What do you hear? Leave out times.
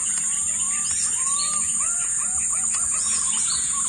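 Wild birds chirping repeatedly with short rising calls over a steady high-pitched drone.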